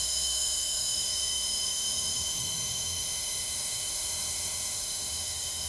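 Ford Escort XR3 blower motor, a small brushed electric motor, running steadily with no fan wheel fitted: an even hum with a high whine. It spins freely on its newly rebuilt bushings.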